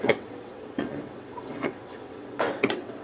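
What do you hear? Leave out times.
Scissors snipping through a strand of crochet yarn, among a few soft clicks and rustles of hands handling the yarn and hook.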